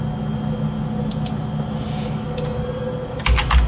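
Computer mouse clicks in quick pairs, then a short run of keyboard key presses with a dull knock about three and a half seconds in, over a steady low hum.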